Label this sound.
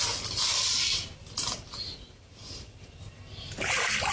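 water splash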